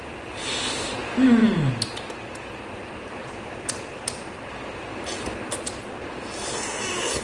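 A man sniffing a plastic model-kit runner (sprue), with two long inhales through the nose near the start and near the end. A short sigh falling in pitch follows the first sniff, and light clicks of the plastic runner being handled come in between.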